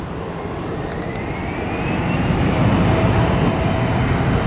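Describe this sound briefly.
Gulfstream G650's twin turbofans spooling up for the takeoff roll.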